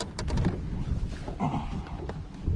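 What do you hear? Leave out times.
Wind and lapping water around a bass boat sitting still, with scattered light knocks and clicks from gear being handled on the deck.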